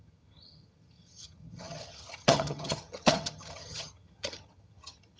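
Rustling and crinkling of a shrink-wrapped cardboard box being picked up and handled, with two sharp knocks a little under a second apart in the middle, then a few light ticks.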